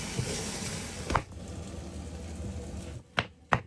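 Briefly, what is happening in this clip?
Kitchen knife chopping green bell pepper and onion on a wooden cutting board.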